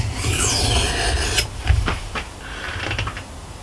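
Knife blade stroked across the 1000-grit face of a KUNQUN white corundum whetstone: one long scraping stroke in the first second and a half, then a few light clicks and a shorter, softer scrape.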